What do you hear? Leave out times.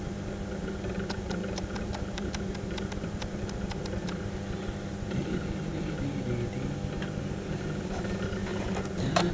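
Electric potter's wheel motor running with a steady low hum and faint scattered ticks.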